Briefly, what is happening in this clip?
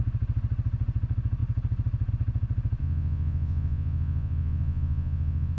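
ATV engine running steadily under way, with scattered knocks and rattles from the machine over rough ground.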